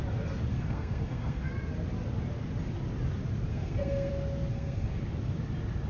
neoscenes: minutes silence for NZ miners